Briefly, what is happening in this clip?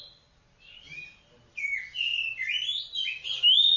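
Female Oriental magpie-robin of the white-bellied 'kacer poci' form calling to males.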